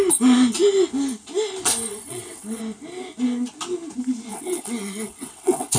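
A child laughing in a long run of wheezy, rising-and-falling bursts, about two to three a second, with a couple of brief sharp clicks.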